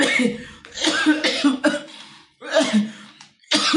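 A man talking in short phrases with brief pauses between them.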